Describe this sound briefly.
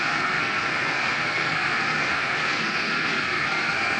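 Kymco Agility City 125 cc scooter riding at about 60 km/h.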